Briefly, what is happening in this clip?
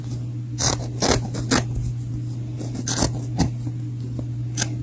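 Scissors slicing through fleece blanket fabric held taut against the blade: a string of faint, short snips at irregular intervals.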